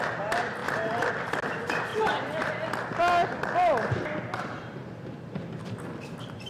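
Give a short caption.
Table tennis rally: a celluloid-plastic ball clicking quickly off paddles and the table, with short squeaks among the hits.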